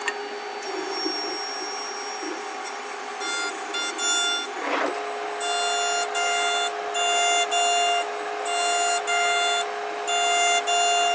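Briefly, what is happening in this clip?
CNC milling machine cutting aluminium soft jaws with a coated end mill under flood coolant: a steady machine hum and spray.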